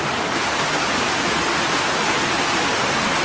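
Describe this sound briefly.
Rocky mountain stream rushing over boulders in small cascades.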